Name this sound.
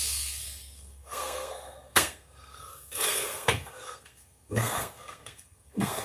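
breathing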